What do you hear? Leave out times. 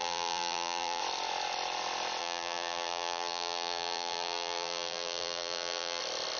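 Half-scale Elmer's "Tiny" miniature single-cylinder engine running fast on compressed air: a rapid, steady mechanical whirr with a hiss of exhaust air, starting abruptly.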